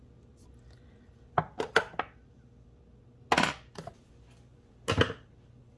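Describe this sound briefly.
Kitchenware knocking and clinking on a wooden cutting board: a metal spoon and bowl handled while the seitan dough is turned out onto the board.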